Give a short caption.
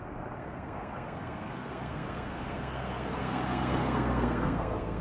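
Road traffic: a car passing close by.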